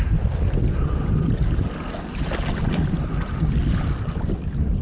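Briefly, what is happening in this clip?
Wind rumbling steadily on the microphone.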